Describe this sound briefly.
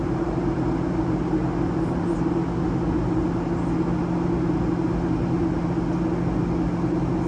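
Steady cabin drone of a Boeing 737 airliner: a constant low engine hum with a couple of held tones under the rush of airflow, heard from inside the cabin.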